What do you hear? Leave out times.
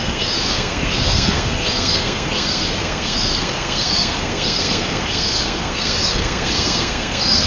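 Minmin-zemi cicada (Hyalessa maculaticollis) singing.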